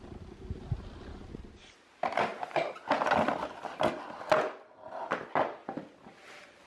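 Saddle being pulled out of its cardboard box and packaging insert: irregular rustling, scraping and clicking of card, with a sharp knock about four and a half seconds in and a few more clicks after.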